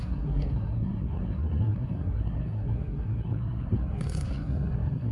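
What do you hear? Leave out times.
Ratchet turning a bolt in an engine block through a torque angle gauge, with a few sharp ratchet clicks.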